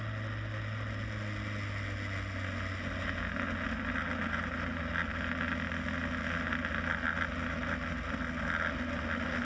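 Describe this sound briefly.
Superstox stock car engine heard from on board during a race, its note rising and falling with the throttle.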